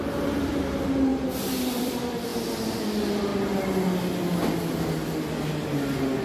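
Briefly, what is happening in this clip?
Moscow metro train arriving at the platform.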